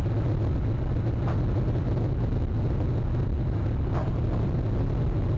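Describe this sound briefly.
Steady low rumble of wind on an outdoor webcam microphone.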